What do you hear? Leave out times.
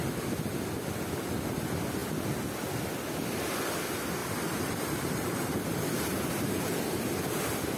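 Rough surf breaking over a stone breakwater and washing around it, with strong gusting wind buffeting the microphone. The rush of surf and wind swells and eases at times.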